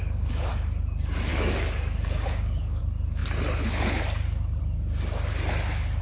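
Wind rumbling on the microphone, with small waves lapping on a sandy shore in soft washes about once a second.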